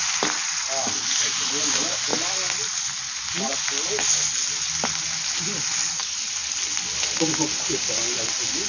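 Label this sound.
frying food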